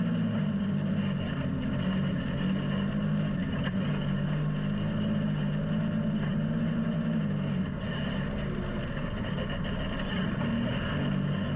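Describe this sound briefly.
Can-Am Maverick X3's turbocharged three-cylinder engine running steadily under load while driving across sand.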